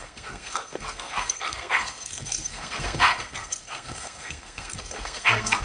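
A German Shepherd and a Doberman playing, with dog whimpers and panting and a few louder short sounds about two, three and five and a half seconds in.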